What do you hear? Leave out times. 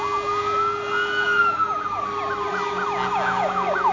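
Sirens of a convoy of fire engines driving past one after another.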